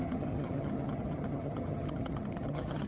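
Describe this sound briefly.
Detroit Diesel Series 60 engine of a 2002 MCI D4000 coach, heard from the rear seats, running with a steady low drone that shifts a little in pitch and level.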